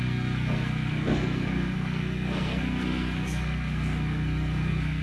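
Propane tank-top heaters burning with a steady low rumble, with a few faint knocks.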